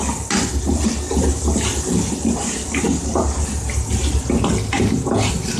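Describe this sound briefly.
Shallots sizzling as they fry in oil in a nonstick kadai, with a spoon scraping and knocking against the pan in quick irregular strokes as they are stirred.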